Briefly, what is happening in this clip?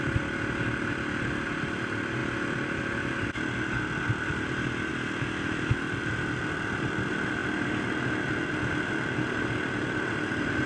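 Dirt bike engine running steadily on the move, heard close up from the handlebars with wind and road noise.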